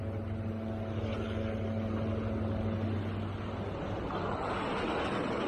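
A steady, low engine hum fades out about three and a half seconds in. Then waves surge and break against the rocks of a jetty, their rushing getting louder toward the end.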